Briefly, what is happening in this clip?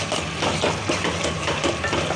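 Wooden spatula stirring a thick tomato and mutton masala in an aluminium pressure-cooker pot, with repeated scrapes and light clicks against the pot over a faint sizzle as the masala fries.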